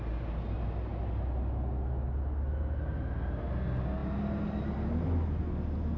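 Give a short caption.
Car driving on a road: steady engine rumble and tyre noise, with the engine note rising a few times as it speeds up.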